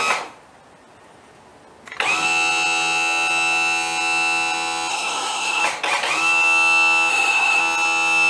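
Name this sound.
trim pump motor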